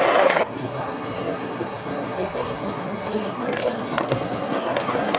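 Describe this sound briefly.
Live pitch sound of a football match with no crowd: players' shouts and calls, with a few sharp kicks of the ball.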